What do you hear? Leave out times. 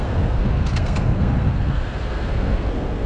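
Wind buffeting the microphone as a steady low rumble, with three short bursts of rapid camera shutter clicks from a Canon EOS R firing in continuous mode.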